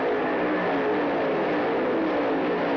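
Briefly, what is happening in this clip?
Dirt-track race cars running at speed as the field laps the track. Several engine notes overlap without a break, each rising and falling in pitch as the cars pass.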